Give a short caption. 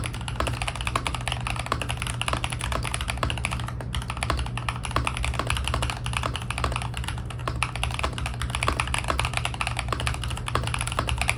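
Fast, continuous typing on a mechanical keyboard: a dense stream of keystroke clacks.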